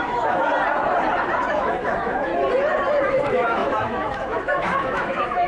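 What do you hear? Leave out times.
Many people talking at once in a large meeting room: steady crowd chatter with no single voice standing out.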